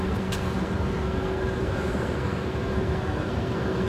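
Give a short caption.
Steady mechanical hum, a low drone with a higher tone above it that swells and fades slowly, with a couple of faint ticks.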